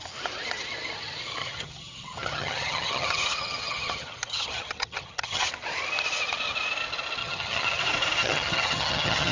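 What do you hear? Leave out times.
Toy RC rock crawler's electric drive motors and gearing whining as it drives, the pitch rising and falling with the throttle.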